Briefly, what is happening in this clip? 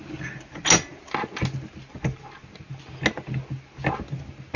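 Irregular clicks and knocks of a new die being slid onto a badge-making machine and fitted into place.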